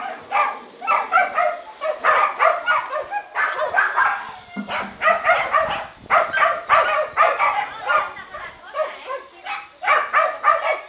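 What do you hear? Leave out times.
Black shepherd puppy yapping and yipping in play, in rapid runs of short high barks.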